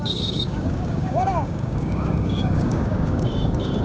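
Motorcycle engines running, with wind buffeting a microphone that rides along on a moving motorcycle. A steady high tone cuts off just over half a second in, and a short rising-then-falling whistle sounds about one and a half seconds in.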